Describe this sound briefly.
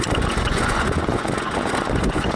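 Bicycle rolling fast over a rough, uneven woodland trail: a continuous rumble of tyres and rattle from the bike.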